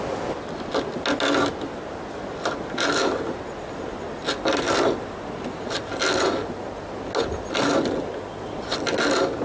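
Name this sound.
hand tool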